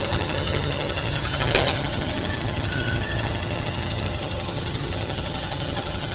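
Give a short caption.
Diesel engines of earthmoving machines running steadily with a knocking diesel clatter and a low drone.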